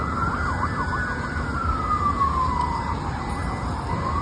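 Emergency vehicle siren wailing, its pitch rising and falling slowly, with a faster yelping sweep overlapping it from about a half to two seconds in, over a steady low rumble.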